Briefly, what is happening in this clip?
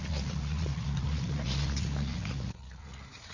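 A litter of American Bully puppies running across grass, with many small scattered taps and rustles of their paws.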